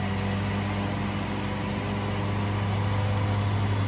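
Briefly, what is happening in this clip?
Zero-turn riding mower running steadily while cutting thick grass.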